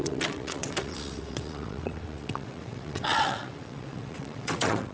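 A door opening, with scattered clicks and light knocks of the handle and latch, a short rush of noise about three seconds in and another cluster of knocks near the end.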